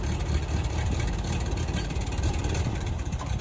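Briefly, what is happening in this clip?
Ford 8N tractor's four-cylinder flathead engine running steadily at low speed.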